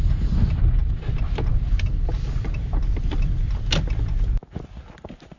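Pickup truck driving on a snowy road, heard from inside the cab as a steady low rumble of road and engine with scattered small clicks. About four seconds in it cuts off abruptly to faint crunching footsteps in snow.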